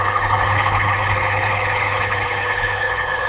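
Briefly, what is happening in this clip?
Diesel engine idling sound from the sound decoder of a PIKO H0 class 364 model shunting locomotive, played through the model's small speaker: a steady hum with an even running note.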